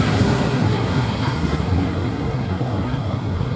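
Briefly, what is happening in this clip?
Rumble of a freight train of hopper cars rolling on the rails, fading steadily as the train moves away.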